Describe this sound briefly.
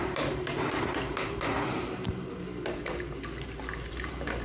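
Raw eggs being beaten in a plastic bowl, with a quick run of clicks and taps from the utensil against the bowl.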